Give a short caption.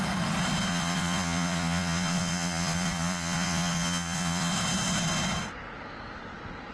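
Pilatus PC-24 business jet's Williams FJ44 turbofan engines running at idle on the ground: a steady hum with several high whining tones.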